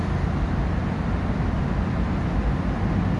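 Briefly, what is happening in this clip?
Steady road noise of a car driving through a road tunnel, heard from inside the cabin: a low, even rumble of tyres and engine.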